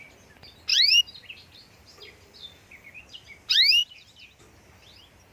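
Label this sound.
blackbird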